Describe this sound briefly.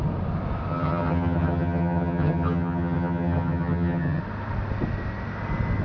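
Steady airport apron noise from aircraft and ground vehicles: a low rumble with a constant thin whine, and a few faint rising and falling engine tones.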